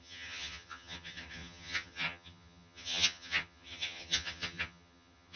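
Snack wrappers and packaging rustling and crinkling as hands rummage through a box of packaged snacks, with a handful of short, sharp crackles.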